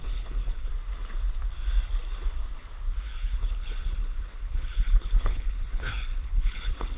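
Stand-up paddle strokes splashing and dripping in calm sea water beside the board, over a heavy, uneven wind rumble on the camera microphone.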